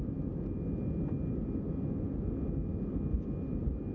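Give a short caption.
Airbus A320 jet engines heard from inside the cabin.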